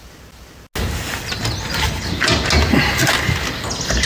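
Silence for about a second, then a faint outdoor background with a handful of light knocks and clicks, the clearest of them about two and a half to three and a half seconds in.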